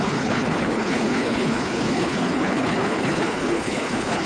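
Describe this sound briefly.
R68-series New York City subway train running along elevated track.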